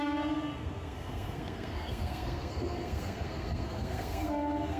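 Indian Railways passenger coaches rolling past with a steady low rumble. A train horn sounds at the start, stopping about a second in, and sounds again near the end.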